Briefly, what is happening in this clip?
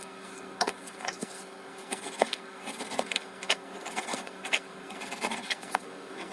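Cleaver slicing partly frozen pork on a plastic cutting board: faint, irregular clicks and taps as the blade meets the board, over a faint steady hum.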